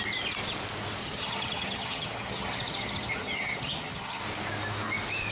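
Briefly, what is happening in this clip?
Cavalon puppies playing and scuffling on grass, with birds chirping in the background.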